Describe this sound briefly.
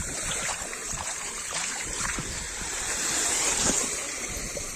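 Small Baltic Sea waves lapping and washing over the sandy shallows, swelling and easing, with some wind on the microphone.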